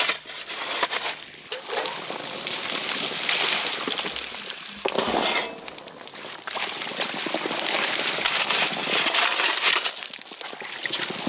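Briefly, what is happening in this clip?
Water thrown by the scoopful onto a slanted wooden gold-washing board, splashing and washing sand and pebbles down it, with the stones clinking and rattling.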